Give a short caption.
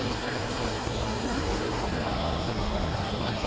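Steady outdoor ambience of continuous running-water noise, with a few faint high bird chirps now and then.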